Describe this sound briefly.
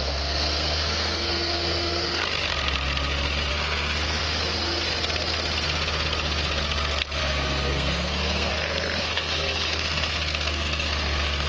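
Bandit stump grinder's engine running steadily while its cutter wheel chews into a tree stump.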